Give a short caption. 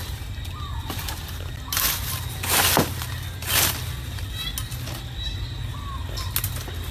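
Machete chopping into tree roots and brush.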